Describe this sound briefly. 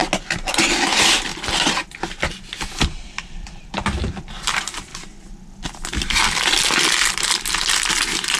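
Cardboard toy packaging being opened and handled, with a plastic bag crinkling and clicking.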